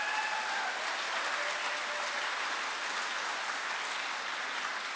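Audience applauding, with a held voice-like cheer in the first second or so; the clapping eases off near the end.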